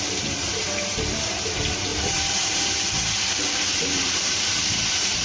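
Ginger-garlic paste sizzling in hot oil in a wok, a steady hiss that gets a little louder about two seconds in.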